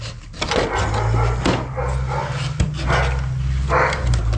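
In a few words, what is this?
dog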